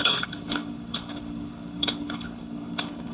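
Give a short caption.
Cooked crab shell being picked apart by hand: scattered sharp clicks and clacks of shell cracking and knocking against a plate.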